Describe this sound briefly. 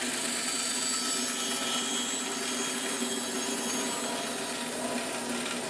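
Bandsaw running and sawing.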